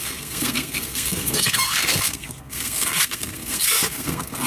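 Rustling and handling noises in irregular crackly bursts as an air compressor and its long cable are taken out of their packaging.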